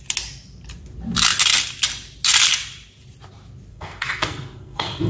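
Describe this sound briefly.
A metal spoon mashing and stirring avocado in a ceramic bowl: irregular scrapes and clinks against the bowl, some strokes louder than others.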